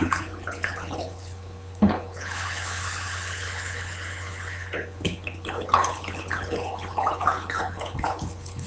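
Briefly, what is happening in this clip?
Water from a bathroom tap running into a soft plastic bottle, the filling hiss alternating with irregular sloshing and splashing as the bottle is rinsed out and emptied into the sink.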